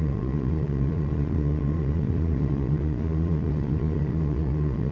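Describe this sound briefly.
Steady, even rush of engine and airflow noise inside the cabin of an Airbus A350 in flight, powered by Rolls-Royce Trent XWB turbofans. The noise sits mostly low, with a faint steady tone over it.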